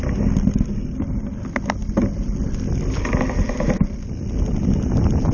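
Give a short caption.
Cyclocross bike ridden over rough dirt, leaves and patchy snow, picked up by a camera on its handlebars: a steady rumble from the tyres and frame, with a few sharp knocks and rattles from bumps.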